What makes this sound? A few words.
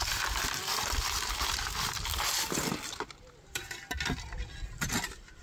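rustling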